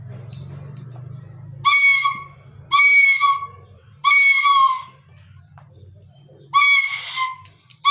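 A child blowing a bamboo flute (baanshi) in short, loud blasts on one high note, four of them, each under a second, with pauses between.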